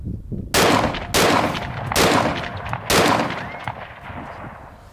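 Four quick rifle shots from a .223 AR-15 fired without its suppressor, spread over under three seconds, each trailing off in a fading echo.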